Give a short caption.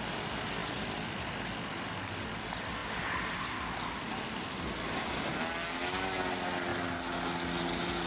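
Kawasaki TH34 two-stroke brushcutter engine of a homemade RC plane, turning a 15x10 propeller directly, running at a low steady speed.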